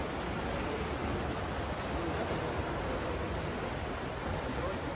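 Steady rushing noise at a swimming race: water churned by swimmers, mixed with faint, indistinct crowd voices.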